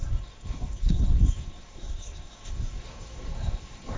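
Loud, uneven low rumbling noise on the microphone, starting abruptly after a cut, with faint high tinkling scattered through it and a faint voice near the end.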